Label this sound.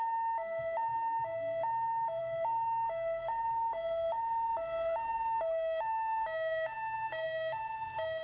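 siren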